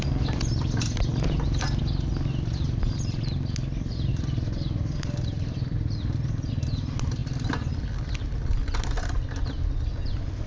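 Shimano thumb shifter clicking through its gear positions a number of times, at irregular intervals, over a steady low rumble. The shifter has just been refitted with a thinner inner cable and oiled, and is being tested for smooth shifting.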